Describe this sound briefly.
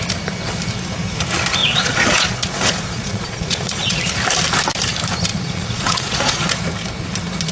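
Wood campfire crackling and popping in a steel fire ring, with scattered sharp pops throughout.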